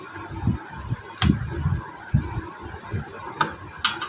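Scattered soft knocks and sharp plastic clicks as the plastic back cover of a Casio solar calculator is pried off and set down on the bench. The sharpest clicks come about one and a half seconds in and again near the end.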